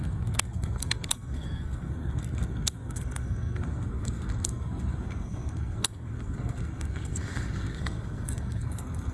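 Fox squirrel gnawing a nut in its shell, making sharp, irregular clicks and cracks as its teeth work the shell, over a steady low rumble.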